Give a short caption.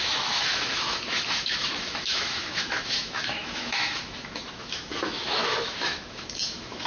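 A plastic spoon clicks and scrapes against a food tray as leftover burrito filling is scooped up.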